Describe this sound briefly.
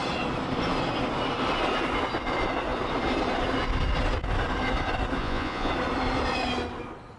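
Train cars rolling past at close range: steel wheels rumbling and clattering over the rail joints, with a wavering high squeal from the wheels.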